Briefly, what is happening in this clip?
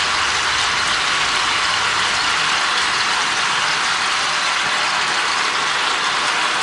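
Partly frozen beef meatballs sizzling steadily in a hot wok.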